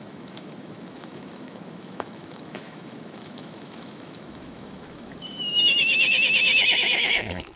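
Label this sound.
horse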